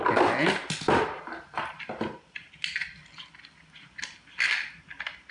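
Beyblade spinning tops clattering against each other and the hard plastic stadium, with a few sharp knocks in the first second or so; after that only scattered light plastic clicks and taps.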